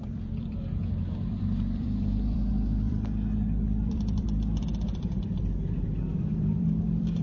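A vehicle engine running steadily with a low drone, with two spells of rapid light clicking, about four seconds in and again near the end.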